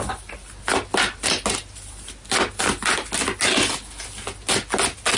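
Tarot cards being handled and laid out: faint, irregular snaps and taps of cards, a dozen or so spread unevenly.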